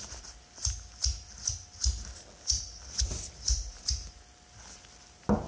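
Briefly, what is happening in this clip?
Haptic Coin fidget toy being snapped between thumb and finger.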